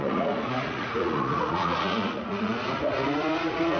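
Car engine revving hard during a smoky burnout, its pitch rising and falling again and again as the throttle is worked while the rear tyres spin on the tarmac.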